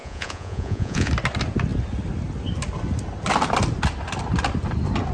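Labrador retriever growling in play, a low rumbling growl, while tugging on a plastic water bottle, with sharp crackles of the crumpling plastic, loudest about three and a half seconds in.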